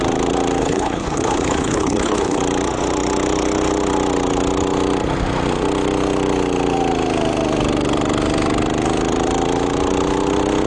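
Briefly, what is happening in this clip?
Go-kart's small petrol engine running hard under the driver, its pitch rising and falling with speed and dipping briefly several times as the throttle is lifted for corners.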